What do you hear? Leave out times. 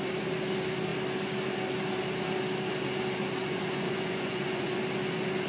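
Compact horizontal directional drilling rig running steadily: its diesel engine and hydraulics give an even drone with a constant hum at one pitch.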